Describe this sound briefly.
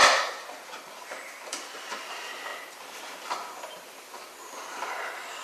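Hand tools and copper wires being worked at an electrical box: scattered clicks and snaps over light rustling.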